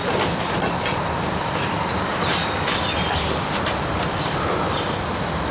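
Wooden Honiton lace bobbins giving scattered light clicks as they are handled, over a steady high-pitched whine.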